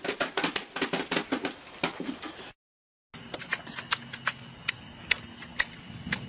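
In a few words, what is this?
toy drum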